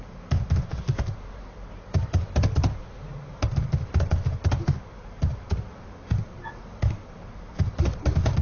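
Typing on a computer keyboard: quick runs of keystroke clicks in uneven bursts, with short pauses between them.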